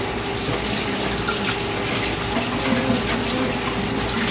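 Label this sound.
water tap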